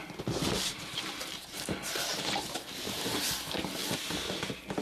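Cardboard shipping box handled on a desk: set down and its flaps pulled open, giving a series of light knocks and cardboard rustles, the sharpest knock a little under a second in.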